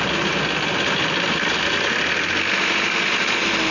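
Massey Ferguson tractor's three-cylinder diesel engine running steadily at idle.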